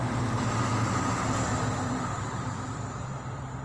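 A running engine's steady low drone with a hum in it, fading a little toward the end.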